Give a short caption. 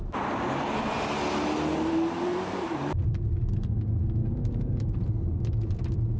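BMW 330i (G20) turbocharged four-cylinder engine accelerating through the gears, its pitch climbing and dropping back at each upshift, in several short clips cut together.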